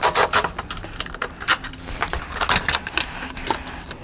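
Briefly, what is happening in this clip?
Scattered clicks, knocks and plastic rattles as a cordless drill-driver takes screws out of a scooter's plastic front cowl and the cowl is worked loose.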